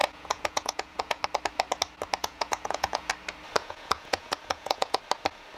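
Silicone push-pop fidget toy being popped with the fingertips: a quick, uneven run of small sharp pops, several a second.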